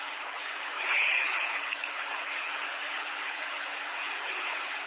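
Steady hiss and a low hum from an old 1964 recording, with a short swell of hiss about a second in and two faint clicks just after.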